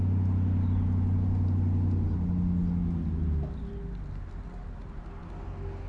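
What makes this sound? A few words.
car engine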